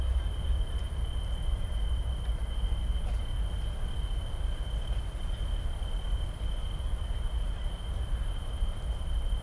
Stadtgarten, Köln - trains and tree crickets
radio aporee ::: field radio - an ongoing experiment and exploration of affective geographies and new practices in sound art and radio.
(Tascam iXJ2 / iphone, Primo EM172)